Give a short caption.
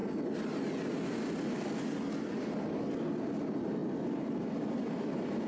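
Homemade propane burner firing into a small fire-brick furnace: a loud, steady roar of the propane flame.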